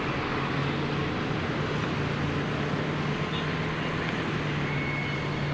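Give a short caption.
A motor vehicle's engine running steadily.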